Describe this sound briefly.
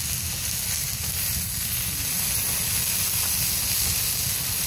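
Pancakes sizzling in a cast-iron skillet on a small wood-burning camp stove.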